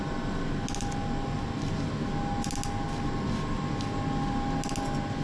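Outside micrometer's ratchet stop clicking as it is closed on a used piston to measure its diameter: three short runs of quick clicks, a couple of seconds apart, over a faint steady hum.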